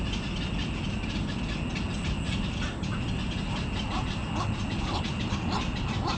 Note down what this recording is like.
Next to the ecological pool, Bird sounds, Voice traffic environment, Zoom H2n MS+XY+Sptial audio